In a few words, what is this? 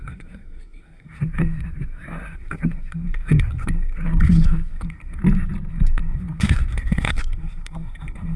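wind noise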